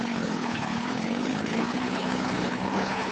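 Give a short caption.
The 1956 Allis-Chalmers HD 5 crawler loader's Detroit Diesel 2-71 two-stroke engine runs steadily.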